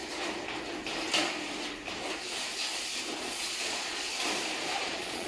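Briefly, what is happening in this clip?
Corrugated steel roll-up door curtain being pushed by hand along its side guide rail, the sheet metal scraping and rattling in the channel, with a few sharp metallic knocks.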